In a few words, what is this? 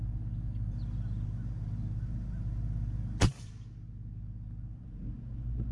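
air rifle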